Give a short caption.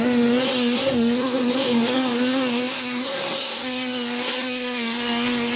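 Turbo-diesel Dodge Ram pulling truck's engine under full load dragging a sled.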